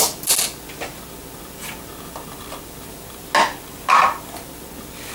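Sharp clicks and knocks of kitchenware being handled on a counter: a steel tea kettle and a plastic pitcher with its cap taken off. There are two quick knocks near the start and two louder ones, about half a second apart, a little past the middle.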